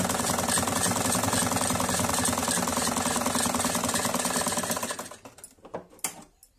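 Sewing machine running at a steady fast rhythm as it stitches the hem of a kurta sleeve, then stopping about five seconds in. A few light clicks follow near the end.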